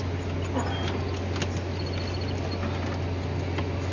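Light metal clicks and knocks as the Honda H22 cylinder head is worked loose and lifted off the engine block, with one sharper knock near the end, over a steady low hum.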